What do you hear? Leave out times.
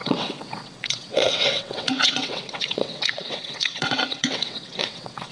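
Close-miked chewing of a mouthful of instant noodles, with scattered sharp wet mouth clicks and the fork stirring and tapping in the bowl.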